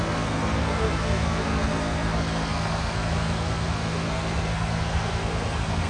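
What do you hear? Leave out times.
An electric fan running steadily: an even rushing noise with a low, constant hum underneath.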